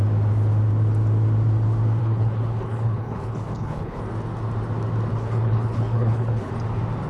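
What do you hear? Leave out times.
Car engine and tyre noise heard from inside the cabin while cruising, a steady low engine drone over road rumble.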